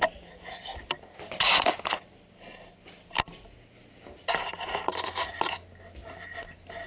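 Scattered knocks and clatter of hard objects being handled and set down, with short bouts of scraping and rustling; the sharpest knock comes about three and a half seconds in.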